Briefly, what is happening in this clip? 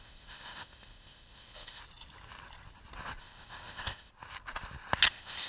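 Spinning reel being cranked and rod and line handled while a hooked bass is fought to the boat, with splashing at the surface.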